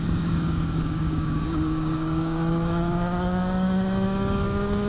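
Triumph Street Triple 675's three-cylinder engine running under way at highway speed. It holds a steady note that slowly climbs in pitch from about two seconds in as the bike gathers speed, over a rush of wind and road noise.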